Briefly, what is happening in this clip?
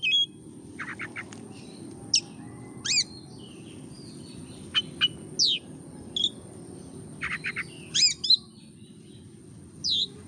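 Oriental magpie-robin singing: a varied run of sharp whistled notes and quick sweeping phrases, broken now and then by fast rattling trills.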